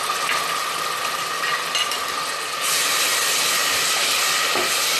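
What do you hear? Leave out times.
Ginger-garlic paste and browned onions sizzling in hot oil in a pressure cooker, stirred with a wooden spatula.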